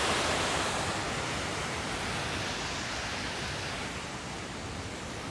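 Waterfall's white water rushing in a steady, even hiss, gradually growing fainter.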